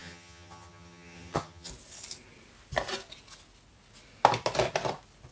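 Craft supplies being handled while a worktable is tidied: a sharp knock about one and a half seconds in, another about a second later, then a quick run of knocks and paper rustling near the end.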